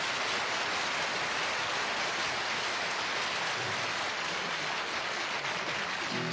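Studio audience applauding steadily. Near the end, an acoustic guitar and double bass start playing.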